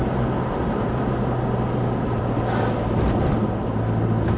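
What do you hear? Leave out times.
Car engine and road noise inside the moving car's cabin: a steady low drone.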